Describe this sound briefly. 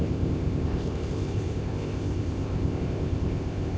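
Cabin noise of an Alstom Movia R151 metro train running between stations: a steady low rumble from the wheels and running gear on the track.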